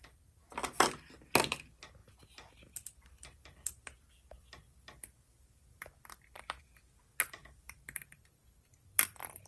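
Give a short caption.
Irregular light clinks, taps and knocks of paint jars, tools and a brush against paint dishes as paints are set out and yellow is mixed into white; some clinks ring briefly.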